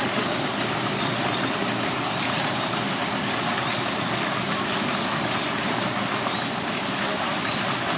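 Steady, even rushing noise with no distinct events and no change in level.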